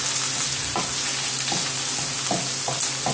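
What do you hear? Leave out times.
Diced carrot, onion and green pepper sizzling in olive oil in a frying pan, stirred with a wooden spatula. The spatula makes scattered light taps and scrapes against the pan over a steady hiss, with a low steady hum underneath.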